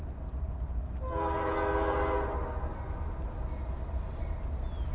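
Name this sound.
train horn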